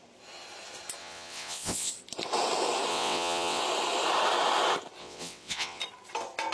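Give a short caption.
Metalworking on steel in a series of short cuts.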